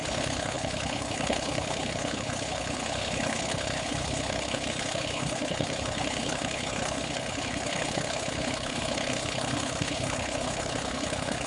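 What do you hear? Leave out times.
Yanmar 3TNE82A three-cylinder diesel engine of a John Deere 3215B fairway mower running, heard close up with the hood open.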